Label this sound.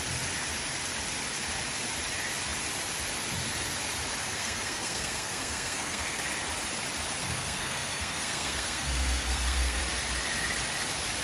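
waterfall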